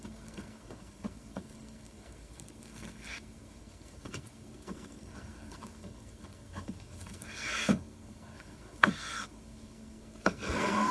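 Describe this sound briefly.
Kitchen knife cutting through a thick rolled omelette and knocking on a wooden cutting board: scattered sharp knocks.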